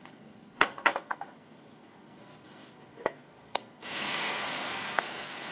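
A few clinks and taps of bowl and spoon against a wok, then a loud sizzle from about four seconds in as pickled mustard greens are tipped into hot chili oil. The sizzle cuts off suddenly near the end.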